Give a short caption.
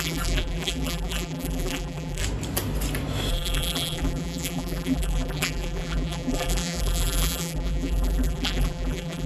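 Close-up eating sounds of two people eating by hand: wet chewing and mouth clicks, with fingers working rice against steel plates, as many small irregular clicks over a steady low hum.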